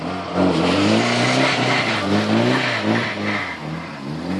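Mitsubishi Eclipse GSX's turbocharged 2.0-litre four-cylinder engine revving hard as the car slides on grass. Its revs climb and fall several times in quick succession.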